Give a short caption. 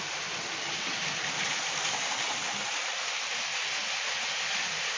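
Motorised Lego train running on plastic track: a steady whirring hiss of motor and wheels that swells slightly and eases as the train passes near and away.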